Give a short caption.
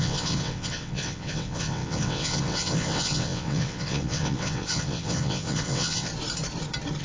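A whisk stirring dry sugar, cocoa powder and salt in a stainless steel saucepan, with quick, continuous strokes scraping against the pot.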